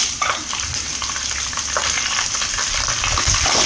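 Curry leaves, chana dal and peanuts sizzling in hot oil in a non-stick kadai, with a few sharp crackles near the start as the freshly added leaves splutter. The sizzle grows louder toward the end as a wooden spatula starts stirring.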